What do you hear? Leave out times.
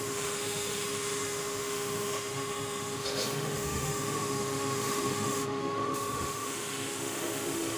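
Compressed-air spray gun with a gravity-feed cup hissing steadily as it sprays black toner lacquer onto polished wooden furniture, with a steady machine hum underneath.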